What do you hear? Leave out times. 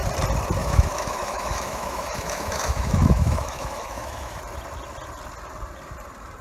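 Vintage Bassett-Lowke Enterprise 4-4-0 live steam model locomotive running with four coaches, a steady mechanical running and rattling sound.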